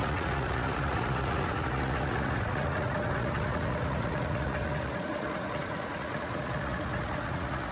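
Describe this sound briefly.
2018 Ford F-350 Super Duty dually's engine idling steadily.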